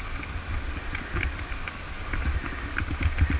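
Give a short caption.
Wind buffeting the microphone of a camera on a moving bicycle, with rumble and scattered rattles and knocks as the tyres roll over cracked road and dirt.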